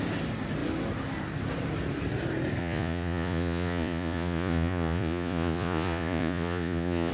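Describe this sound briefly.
A field of dirt super late model race cars' V8 engines running hard, their pitch rising and falling as they slide through the turn.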